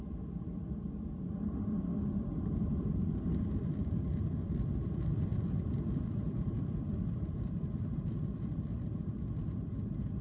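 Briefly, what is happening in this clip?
Cabin noise of a Boeing 737-800 heard from a window seat behind the wing: a steady rumble from its CFM56-7B engines as the jet moves along the ground.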